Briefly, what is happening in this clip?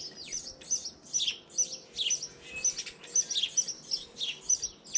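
Small feeder birds chirping rapidly and continuously, several at once.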